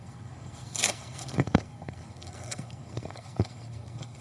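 Brown paper bag being torn into small pieces by hand: a short rip about a second in, then scattered small crackles and taps of the stiff paper being handled.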